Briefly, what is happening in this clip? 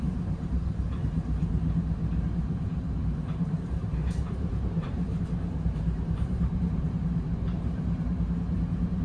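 Steady rumble of a Bombardier Comet IIM passenger coach running along the track, heard from inside the car, with a low hum and a few faint clicks.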